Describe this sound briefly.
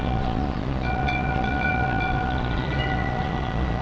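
Several steady, chime-like tones held at fixed pitches, cutting in and out over a low hum.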